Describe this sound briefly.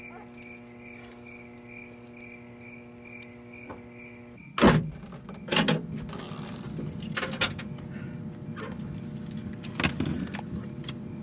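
Crickets chirping steadily over a low steady hum.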